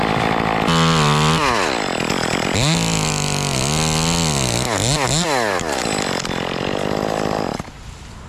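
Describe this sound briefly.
Chainsaw running under throttle while cutting wood.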